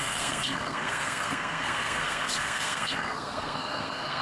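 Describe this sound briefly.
Dental air-polishing handpiece spraying amino-acid powder in a jet of water and air, a steady hiss, with a suction tip drawing off the spray.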